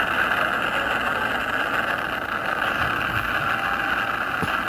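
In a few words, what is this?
rushing noise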